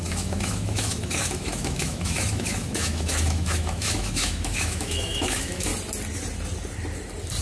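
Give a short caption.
Spatula scraping and tapping against a cooking pan as a thick sugar, milk and flour mixture is stirred, a run of irregular clicks and scrapes over a low steady hum.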